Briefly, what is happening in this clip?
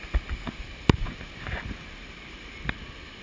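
Wind buffeting a small camera's microphone during a zip-line run, an uneven low rumble broken by clicks and knocks of the harness and gear.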